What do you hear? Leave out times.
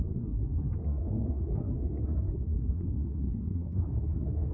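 Muffled underwater ocean ambience: a steady low rumble of moving water with some gurgling.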